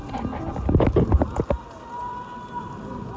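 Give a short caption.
Indistinct voices echoing in a large indoor stadium.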